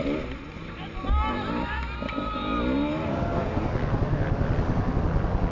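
Enduro dirt bike engine revving up and down as the rider works the throttle over rough ground, heard close from the bike's onboard camera. It settles into a fast, steady pulsing run in the second half.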